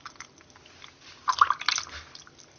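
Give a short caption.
Softened gelatine sheets being lifted and squeezed out over a glass bowl of soaking water.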